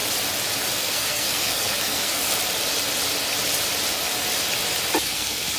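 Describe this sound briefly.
Water at a rolling boil in a pan.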